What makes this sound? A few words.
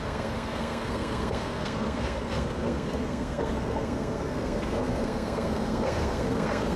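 draisine horn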